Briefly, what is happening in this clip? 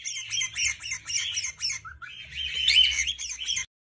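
Cockatiels singing and chattering.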